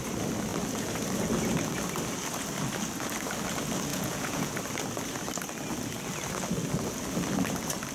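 Steady thunderstorm rain falling, with many sharp, irregular drop ticks close by.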